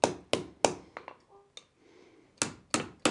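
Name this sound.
hammer on anvil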